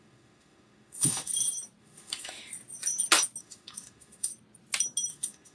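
Metal necklace chain and charms jingling and clinking as they are handled. The sound comes as irregular clusters of small clicks and bright chimes, starting about a second in.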